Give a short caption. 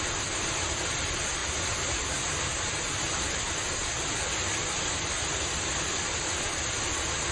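Waterfall and rocky cascades.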